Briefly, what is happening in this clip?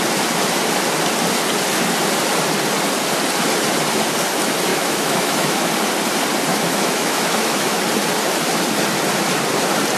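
Steady rushing of running stream water.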